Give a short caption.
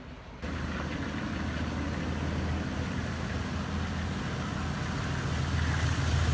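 Diesel-hauled passenger train running past with its wheels clattering over the rail joints and a steady drone.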